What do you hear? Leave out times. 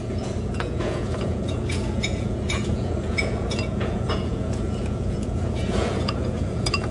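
Metal forks and spoons clinking against bowls and plates while eating: many light ringing clinks at irregular intervals, over a steady low hum.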